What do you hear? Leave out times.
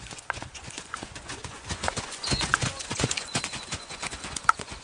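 Hoofbeats of two young Irish Sport Horses cantering loose on an arena surface: a quick, irregular run of hoof strikes.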